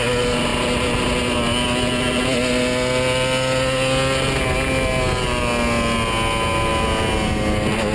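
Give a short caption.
Kawasaki 150 RR's two-stroke single-cylinder engine under way, its pitch climbing and dropping back several times as the bike accelerates and eases off through the bends. The bike is in its stock run-in period.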